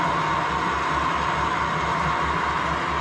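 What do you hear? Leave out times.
Metal lathe running while a large twist drill cuts through a steel bush; the drill cuts on one side only because it was sharpened off-centre.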